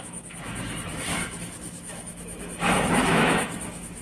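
Coloured pencil shading on paper: scratchy rubbing strokes, with a louder stretch of rubbing about three seconds in.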